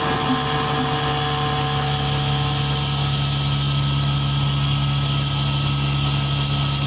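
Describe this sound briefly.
Electromagnetic fields of computer equipment and monitors heard through a small stereo loop antenna: a dense electrical buzz and whine.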